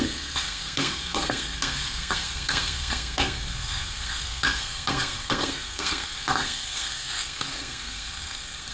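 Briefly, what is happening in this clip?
Metal spatula scraping and clacking against a black wok as minced frog and chili paste are stir-fried, over a steady sizzle.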